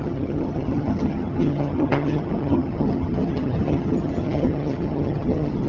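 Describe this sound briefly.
Passenger coaches of an Indian Railways express train rolling past while pulling into a station: a steady rumble of steel wheels on the rails with scattered clicks and knocks as the wheels cross rail joints.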